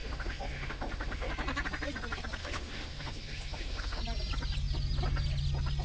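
Animal calls over a steady low hum.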